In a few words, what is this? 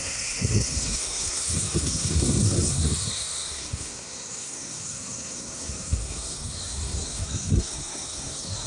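spray can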